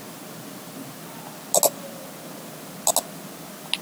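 Computer mouse clicks: two quick double clicks and then a single click, in an otherwise near-silent room.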